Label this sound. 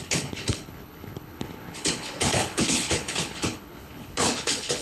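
crow footsteps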